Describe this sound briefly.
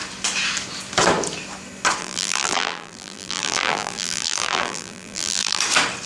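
Pages of a glossy magazine being turned and handled.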